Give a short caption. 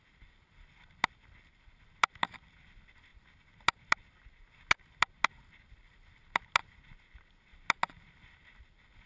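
Cube LTD Pro hardtail mountain bike rolling over a gravel track, with frequent irregular sharp clicks and rattles from the bike over bumps.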